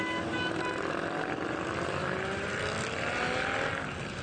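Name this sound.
motorcycle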